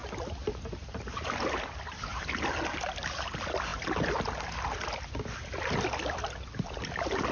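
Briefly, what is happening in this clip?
Shallow stony river flowing with a steady rush of water.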